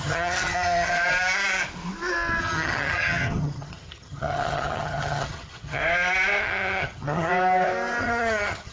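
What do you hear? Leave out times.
A flock of sheep bleating: about nine long, wavering calls, one after another, with short gaps between them.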